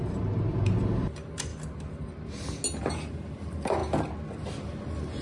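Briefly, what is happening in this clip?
Hand tools clinking and tapping against the bolts and metal casing of a motorcycle engine as it is tightened up, a scatter of sharp metallic clinks.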